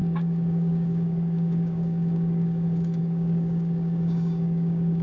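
Steady mechanical drone with a strong low hum and a few fainter steady tones above it, holding an even level throughout, with a couple of faint clicks.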